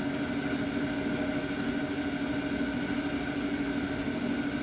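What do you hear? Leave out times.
Drive of an MTech vacuum furnace's door locking ring running steadily as the ring closes: a loud, even machine hum with a few fixed tones.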